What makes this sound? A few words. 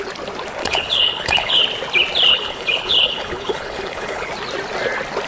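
stream and bird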